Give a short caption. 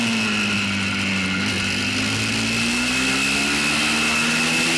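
Pit bike's single-cylinder engine running hard on track, its pitch rising and falling in long sweeps as the throttle opens and closes through the corners, with a few sudden jumps in pitch. A steady high whine and wind rush run under it.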